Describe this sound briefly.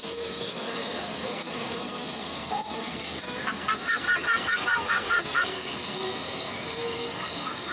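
Several different birds calling and chirping in turn, over a steady background hiss.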